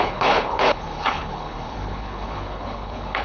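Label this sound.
hammer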